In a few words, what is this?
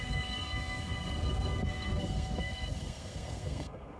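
crossing bell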